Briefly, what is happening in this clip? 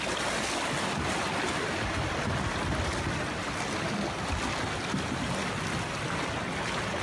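Sea water washing at the shoreline with wind on the microphone.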